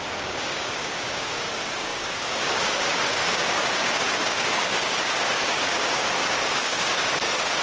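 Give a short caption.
A rain-swollen mountain stream rushing over rocks.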